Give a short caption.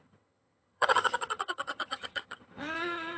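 A woman playing a tune through her nose while pressing one nostril with a finger: three short nasal notes.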